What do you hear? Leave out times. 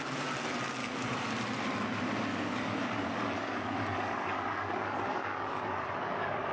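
A massed formation of Supermarine Spitfires flying past.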